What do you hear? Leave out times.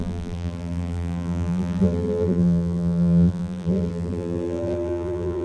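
Ferrari sports car engines idling and being revved.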